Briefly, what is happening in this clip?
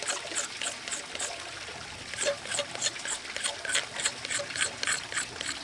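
Swiss Army Knife blade scraping the outer surface of a cow horn in quick, short rasping strokes, the finishing scrape of the horn.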